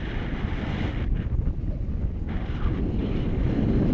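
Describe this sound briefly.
Wind buffeting the microphone of a camera held out on a selfie stick during a paraglider flight: a loud, steady low rush that rises and falls in strength.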